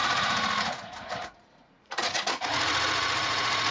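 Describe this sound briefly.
Electric sewing machine stitching a seam through heavy workwear fabric in fast, even runs with a steady whine.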